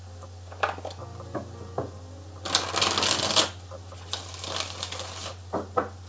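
A deck of tarot cards being shuffled by hand: a few light taps, then two longer bursts of shuffling about three and five seconds in, over a steady low hum.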